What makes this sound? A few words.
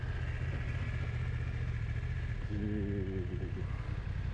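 motorcycle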